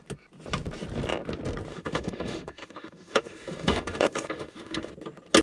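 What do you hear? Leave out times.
Small metal hand-tool noises: an Allen key and screws clicking, rattling and scraping against a converter-charger's metal case and terminal block as wire terminals are tightened down, in irregular taps with brief pauses.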